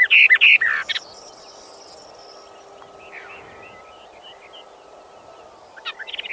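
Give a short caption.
Western Orphean warbler singing in a field recording.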